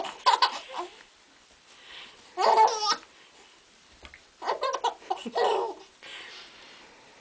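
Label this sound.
baby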